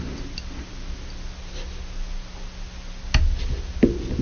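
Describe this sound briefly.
A few small sharp clicks and taps as a flex-cable connector bracket inside a Canon 60D camera body is worked loose and lifted.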